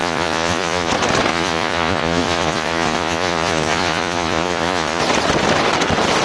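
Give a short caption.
Wind buffeting the action camera's microphone on an open Polaris Slingshot three-wheeler under way: a steady, dense crackle with no clear engine note.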